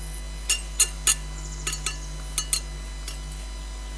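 Steel bricklaying trowel clinking and scraping against brick and mortar while pointing the joints of a face-brick course: about eight light, sharp metallic clinks, unevenly spaced.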